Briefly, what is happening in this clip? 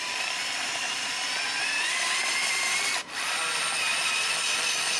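Electric motors of a LEGO Technic 42129 Mercedes-Benz Zetros trial truck whining steadily through its gearing as the model drives, the pitch wavering a little.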